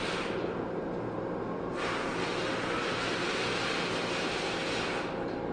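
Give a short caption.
Metal lathe machining a small screw under flood coolant: the coolant spray hisses in three long spells with quieter gaps between. Under it runs a steady machine hum and a faint whine that rises slowly in pitch.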